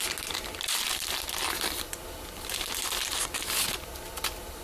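A trading card pack's wrapper crinkling and tearing as it is pulled open by hand. The noise comes in two spells, about a second in and again around three seconds in, with a short click near the end.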